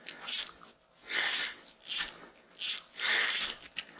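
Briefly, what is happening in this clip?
Packed snow crunching underfoot.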